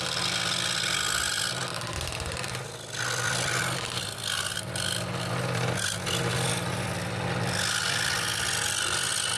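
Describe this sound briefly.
Scroll saw running with a number 5 blade cutting through 3/8-inch walnut: a steady low motor hum under a rasping cutting sound that rises and falls as the wood is fed into the blade.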